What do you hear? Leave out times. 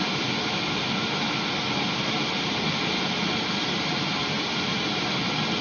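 A steady, loud rushing noise, even and without rhythm or pitch changes.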